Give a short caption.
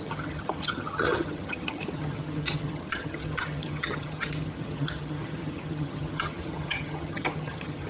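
Close-miked eating sounds: a person chewing and lip-smacking on butter-dipped seafood, with short wet clicks at irregular intervals over a faint steady hum.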